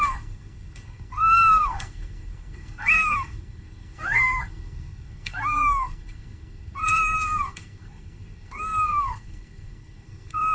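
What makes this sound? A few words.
kitten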